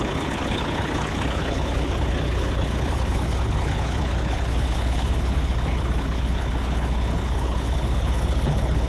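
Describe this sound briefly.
Caterpillar C13 diesel engine of a Kenworth T800 truck idling steadily.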